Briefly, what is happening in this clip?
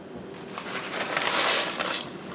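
Plastic bag crinkling as the last dried sorrel is shaken out of it into a pot of hot water.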